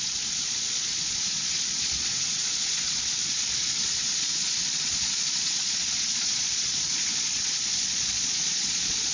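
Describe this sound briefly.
Waterfall splashing: a steady, even hiss of falling water.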